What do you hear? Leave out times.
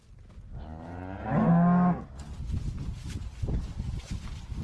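Cattle bawling at weaning, as calves are separated from their mothers.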